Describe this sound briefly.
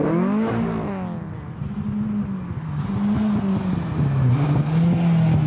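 Rally car engines revving hard.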